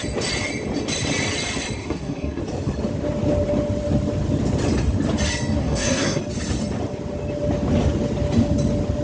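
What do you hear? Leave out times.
Class S11 express diesel multiple unit running along the track, heard at the open carriage side: a steady rumble and clatter of wheels on rails, broken by repeated short spells of high-pitched wheel squeal as it runs over curves and points.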